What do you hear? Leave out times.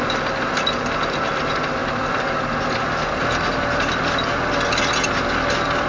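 Tractor engine running steadily under load while pulling a spring-tine harrow through the soil, with a constant clatter from the harrow's tines and frame.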